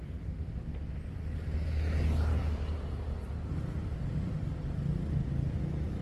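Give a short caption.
City street traffic: a steady low rumble of engines.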